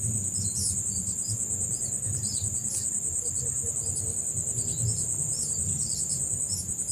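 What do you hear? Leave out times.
Insects trilling steadily at a high pitch, cricket-like, with many short bird chirps scattered throughout.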